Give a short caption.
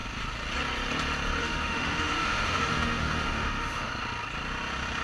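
2016 KTM 350 EXC-F's single-cylinder four-stroke engine being ridden on a dirt trail. Its revs rise and fall again and again as the rider works the throttle.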